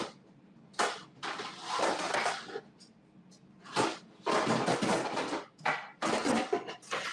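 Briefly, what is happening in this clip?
Kitchen clatter: dishes and utensils handled at a counter in many short, irregular knocks and rattles.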